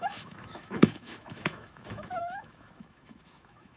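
Chihuahuas moving about on a tarp: two sharp clicks about a second in and half a second later, and a short, high whine from one of the dogs about halfway, over soft rustling.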